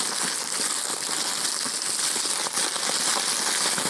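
Plastic bubble wrap crinkling and rustling as it is pulled off a bobblehead figure, a dense run of small crackles.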